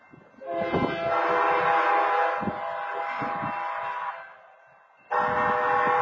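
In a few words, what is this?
wayside horn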